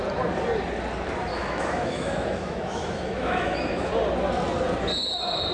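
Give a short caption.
Gym crowd at a wrestling match: spectators and coaches shouting and talking over one another in an echoing hall, with occasional thuds.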